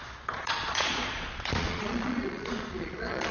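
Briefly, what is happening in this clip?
Table tennis rallies: the plastic ball clicking back and forth off paddles and table in quick, irregular exchanges, with voices between points.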